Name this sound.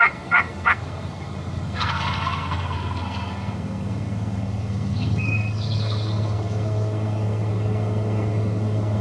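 turkey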